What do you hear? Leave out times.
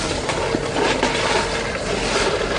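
Asian elephant feeding, its trunk sweeping and gathering grass and dry leaves from the ground: irregular rustles and crackles.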